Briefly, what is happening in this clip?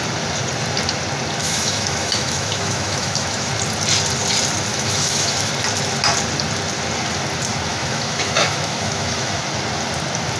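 Bottle gourd kofta balls deep-frying in hot oil in a kadhai: a steady sizzle.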